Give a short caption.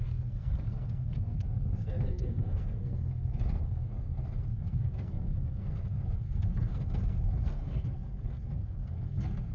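Steady low rumble of a car driving on an unpaved dirt road, engine and tyre noise heard from inside the cabin.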